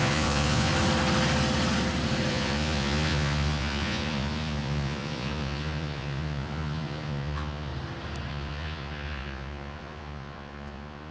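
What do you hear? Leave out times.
A train moving away and fading, its low hum and rushing noise dying down steadily.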